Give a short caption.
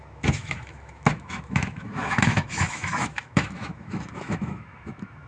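Plastic DVD case being handled: a series of sharp clicks and knocks as the case is shut and turned over.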